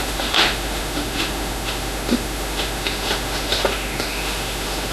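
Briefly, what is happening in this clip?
A person chewing a mouthful of soft steak-and-dumpling pie close to the microphone: faint, irregular wet mouth clicks and lip smacks.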